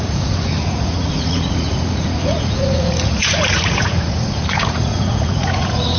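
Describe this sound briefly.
Pond water being scooped up and flung out, each throw a short splash.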